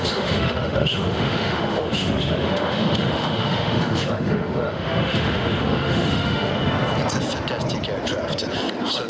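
Aero L-39 Albatros jet trainer, with its single turbofan engine, running steadily as it flies a slow display pass, with voices over it.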